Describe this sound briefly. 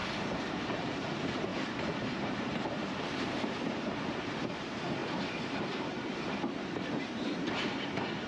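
Passenger train running on the rails: a steady rumble of the coach wheels with the click of rail joints.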